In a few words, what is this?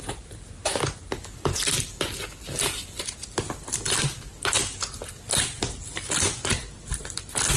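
slime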